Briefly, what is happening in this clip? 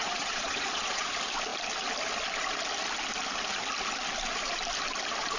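Running river water, a steady, even rush that is bright rather than deep and never lets up.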